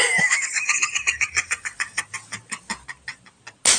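A man laughing: a long run of quick breathy pulses, about seven a second, fading over about three seconds, then a short sharp burst near the end.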